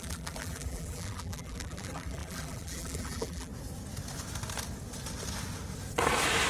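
Damp sand-cement chunks crumbled by hand, with soft crackles and crunches. About six seconds in, a sudden louder gritty hiss and crackle as a handful of crumbs pours down onto the wet heap.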